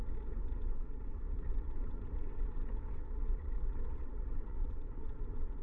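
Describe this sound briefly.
Steady low rumble of wind buffeting the microphone of a camera on a moving bicycle.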